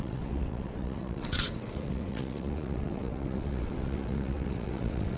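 Steady low wind rumble on the microphone, with one short, sharp noisy burst a little under one and a half seconds in.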